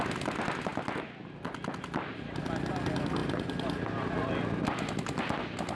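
Paintball markers firing in rapid bursts of sharp pops, with a brief lull about a second in.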